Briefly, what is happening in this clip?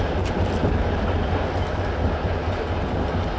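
DB Schenker diesel locomotive's engine running with a steady low hum as the locomotive creeps slowly alongside its coaches.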